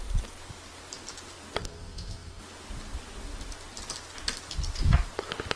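Computer keyboard typing: scattered key clicks, some in short quick runs, over a steady low hum.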